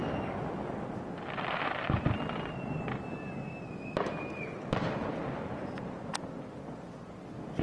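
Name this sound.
fireworks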